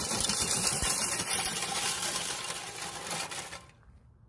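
Tamiya Bullhead RC monster truck hauling a 14-pound pull sled over gravel: the motor and gears whirring while the tires and the sled's skid pan grind across the stones, stopping suddenly about four seconds in at the end of a full pull.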